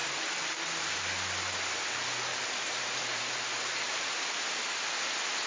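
Heavy rain pouring down onto standing water and foliage, a dense steady hiss that cuts off suddenly at the end.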